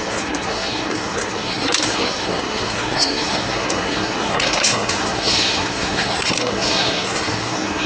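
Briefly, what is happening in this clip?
Steady outdoor background noise with small birds chirping now and then and a few sharp clicks.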